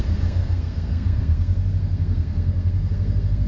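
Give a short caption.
Turbocharged flat-four engine of a 2002 Subaru WRX running at low speed, heard from inside the cabin as a steady low rumble.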